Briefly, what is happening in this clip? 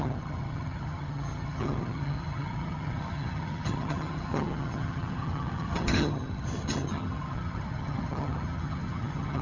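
Steady low rumble with a few sharp knocks and clicks as the metal grille and wick adjustment knob of a vintage Sunbeam kerosene heater are handled and the knob is turned down toward off.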